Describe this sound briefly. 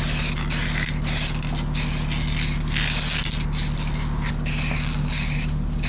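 Aerosol can of 1K clear coat spraying.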